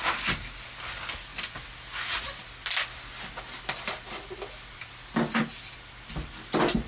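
Scattered light clicks and knocks of paint tubes and art supplies being handled and rummaged through, with the louder knocks clustered in the second half.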